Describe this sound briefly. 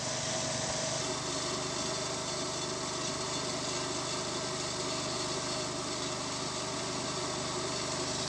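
Sawmill slabbing attachment, an engine-driven long chain bar, running steadily under load as it cuts through a log.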